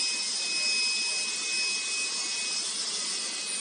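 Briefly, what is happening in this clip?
Industrial laminating machinery running steadily: an even whirring noise with a thin, steady high whine.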